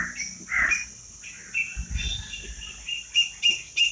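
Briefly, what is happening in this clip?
Birds calling.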